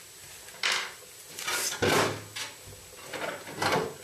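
Metal side panel of a desktop PC tower case being worked loose and slid off: three short scraping, sliding noises, the loudest about two seconds in.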